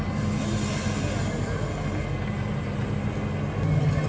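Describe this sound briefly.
Volvo wheeled excavator's diesel engine running as it digs and swings its bucket.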